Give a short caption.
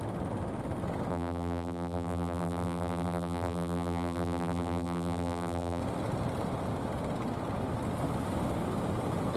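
Steady rushing noise of surf and wind, with the engines of wooden outrigger fishing boats running underneath.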